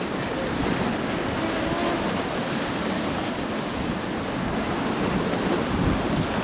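Ocean surf washing in steadily, with wind rumbling on the microphone.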